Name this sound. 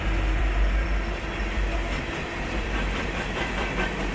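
freight train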